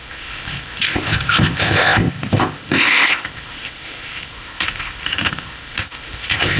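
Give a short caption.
Thick cotton piping cord being wrapped and pulled around the warp threads of a cardboard loom for a soumak weave. It makes intermittent rubbing and rustling as the cord and fingers drag over the card and warp, with a few light clicks and two louder stretches of scraping.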